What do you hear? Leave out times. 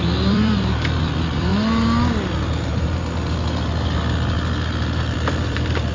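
A grapple truck's engine running steadily to power the loader's hydraulics as the grapple is worked.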